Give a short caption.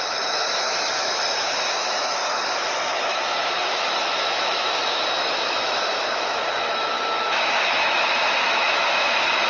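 F-35A jet engine running at idle on the ground: a loud, steady rushing hiss with high whining tones over it. The whine and hiss change abruptly several times.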